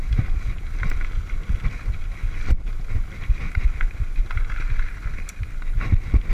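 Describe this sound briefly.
Mountain bike riding fast down a dirt trail.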